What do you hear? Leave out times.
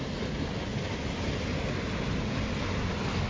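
Water surging up in a churning dome from an underwater outlet in a lake.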